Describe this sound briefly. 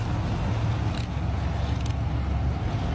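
Steady low rumble of a small boat at sea, its motor running and water rushing along the hull, with a few faint ticks.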